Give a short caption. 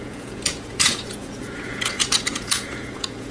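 Hard plastic parts of a transforming robot figure clicking and knocking together as they are handled and fitted into place. The sharp clicks and taps come at irregular intervals, with softer rubbing and rattling between them.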